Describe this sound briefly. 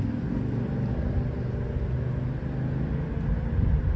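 Steady low rumble of distant road traffic in open-air ambience.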